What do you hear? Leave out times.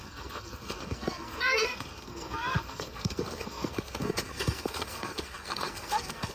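Children's voices calling out during a youth football match on a dirt pitch, over running footsteps and scattered sharp knocks of the ball being kicked.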